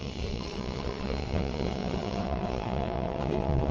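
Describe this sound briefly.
SEPTA Market-Frankford Line train running through the station, its wheels clacking over the rail joints and squealing, with a steady whine.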